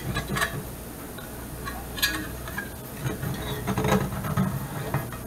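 Light clicks and taps of a metal pie server against a cast iron skillet as a cornbread is cut and worked loose, a handful of scattered knocks with no steady sound between them.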